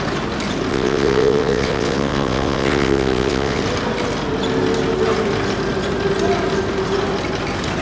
Installation of small mechanical figurines that dance and pray around a nativity. A class of children walks in during the recording.
28 October 2009, 15:54